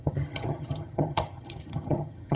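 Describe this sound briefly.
A metal spoon stirring mascarpone and lemon curd in a glass bowl, clinking and scraping irregularly against the glass.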